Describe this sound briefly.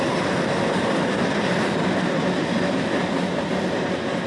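Covered hopper cars of a CSX phosphate train rolling past on the rails with a steady rumble and clatter.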